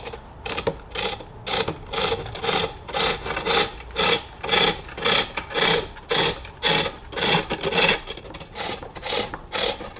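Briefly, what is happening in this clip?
Forged steel hook tool cutting into a wooden bowl on a pole lathe: a rhythmic train of short scraping cuts, one with each turn of the reciprocating lathe.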